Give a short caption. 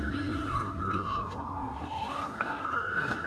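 Emergency vehicle siren wailing.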